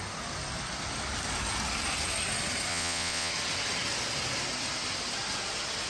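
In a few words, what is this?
model train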